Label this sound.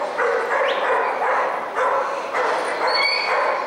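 dog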